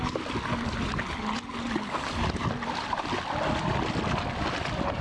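Feet splashing through ankle-deep seawater as people wade, a dense crackling wash, with wind on the microphone.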